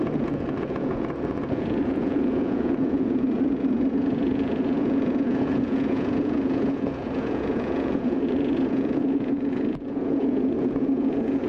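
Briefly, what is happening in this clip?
Class 115 diesel multiple unit running along the line, heard from on board: a steady diesel engine drone with wheel and rail noise.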